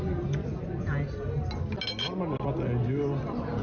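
Two quick, ringing clinks of tableware about halfway through, over a background of voices.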